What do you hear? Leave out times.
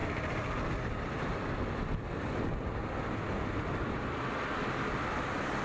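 KTM Duke 250 motorcycle's single-cylinder engine running while the bike rides along in traffic, heard from the rider's seat under a steady rush of road and wind noise.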